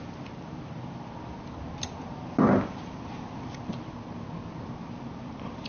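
Small craft scissors snipping ribbon: a few faint, short clicks over quiet room tone, with one louder short sound about two and a half seconds in.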